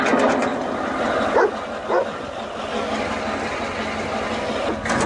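Tractor-powered branch cutter running, chopping branches into short firewood rounds with a rapid rhythmic clatter over the tractor's engine. A dog barks twice about one and a half seconds in.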